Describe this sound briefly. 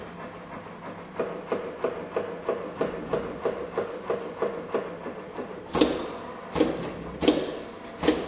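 ZY-510B automatic steel rule bending machine working on a steel blade: sharp metallic clacks from its bending and cutting head.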